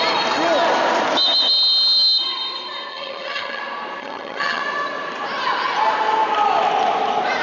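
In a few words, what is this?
whistle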